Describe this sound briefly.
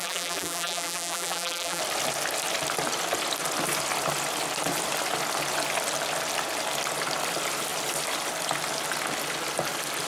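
Chicken wings deep-frying in a pot of hot oil.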